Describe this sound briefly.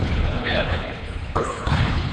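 Basketballs bouncing and being dribbled on a hardwood gym floor, with the indistinct voices and calls of players.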